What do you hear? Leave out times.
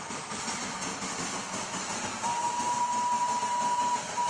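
Darjeeling Himalayan Railway narrow-gauge steam locomotive blowing its whistle.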